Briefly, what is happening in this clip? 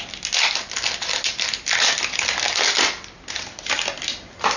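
Foil Pokémon TCG booster pack wrapper crinkling as it is torn open and handled.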